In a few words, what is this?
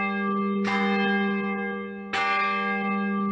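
church bell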